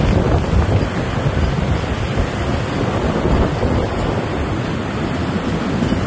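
Strong tropical-storm wind blowing across a phone's microphone in uneven gusts, mixed with the rush of heavy surf.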